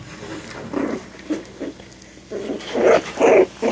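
Litter of 3½-week-old Scottish terrier puppies vocalising in a series of short calls, louder and closer together in the second half.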